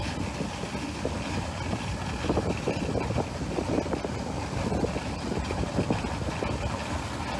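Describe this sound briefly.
A lobster boat's engine running steadily while a trawl of traps is hauled, with uneven gusts of wind noise on the microphone.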